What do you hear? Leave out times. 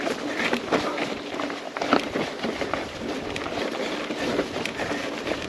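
Mountain bike ridden slowly up a rocky dirt trail: tyres crunching over gravel and stones and the bike rattling in a continuous run of small clicks and knocks, with the rider breathing hard on the climb.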